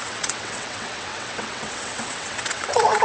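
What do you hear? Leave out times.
Short, pitched animal calls in four quick clusters, several calls to each cluster. Under them is faint crinkling of origami paper being creased by hand.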